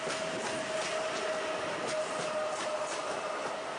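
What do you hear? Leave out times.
PKP Intercity ED161 Dart electric multiple unit pulling out of the station.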